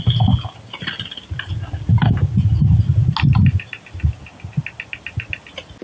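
Soft handling rustles and low bumps as a small songbird is let go from cupped hands after banding, followed by a rapid even run of faint ticks for about two seconds.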